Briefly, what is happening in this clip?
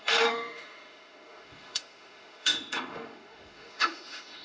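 Steel wrenches clanking against a steel machine frame as they are handled and set down.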